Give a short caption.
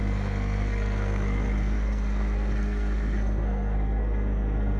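John Deere 2025R compact tractor's three-cylinder diesel engine running steadily while the tractor drives along.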